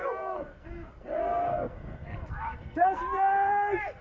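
Shouted calls during a boys' lacrosse game. A short shout comes first, then two long drawn-out calls, the last held for about a second near the end.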